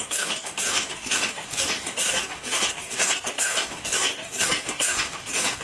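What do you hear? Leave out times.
Old Ruston Hornsby single-cylinder horizontal diesel engine running steadily under its big flywheel, with a slow, even beat of firing strokes. It is belt-driving a flour mill.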